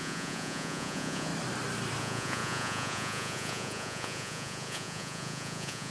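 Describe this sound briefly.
Steady low hum under an even hiss of outdoor background noise, with a few faint ticks.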